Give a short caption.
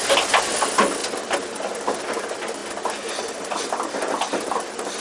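Milking parlour equipment at work: a steady machine hum under a constant, irregular patter of clicks, knocks and metal clatter.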